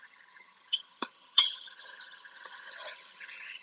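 A utensil knocks three quick times against the Instant Pot's inner pot while chicken pieces are being turned during browning. Faint sizzling of the browning chicken follows.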